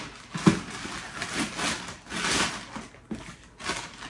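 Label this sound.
plastic bag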